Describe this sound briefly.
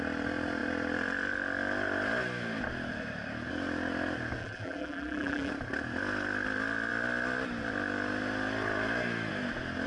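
Honda XR250 Tornado's single-cylinder four-stroke engine, ridden hard on a dirt motocross track and heard from a camera mounted on the bike.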